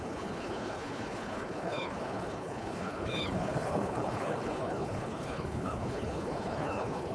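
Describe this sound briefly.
Ocean surf washing in a steady rush, with many short bird calls chirping over it.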